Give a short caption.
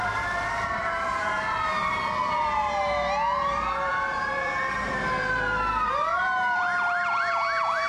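Several fire truck sirens sounding at once as the trucks pass. Overlapping wails rise and fall, with one long tone slowly sliding down in pitch.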